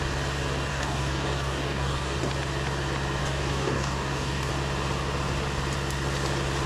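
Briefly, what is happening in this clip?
LKT forestry skidder's diesel engine running steadily at an even speed, with faint scattered clicks and rattles.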